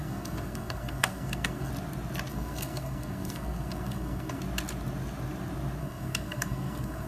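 Scattered light clicks and ticks of plastic wire connectors and cables being handled and pressed into place inside a hoverboard's open shell, over a steady low hum.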